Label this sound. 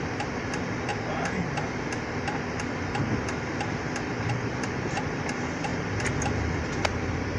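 turn signal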